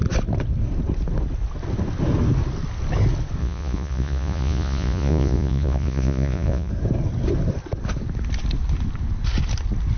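Rushing water of a river rapid under a paddle board, heavily overlaid by wind buffeting on the microphone, with a few short sharp splashes or knocks.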